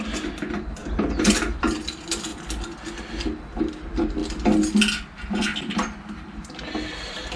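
Irregular metallic clicks and rattles from working the fuel filler cap and its fittings on a motorcycle fuel tank.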